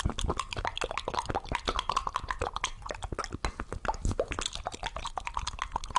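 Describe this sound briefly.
Close-miked mouth sounds of someone eating a chocolate caramel and peanut ice cream bar: continuous rapid wet clicks, smacks and chewing.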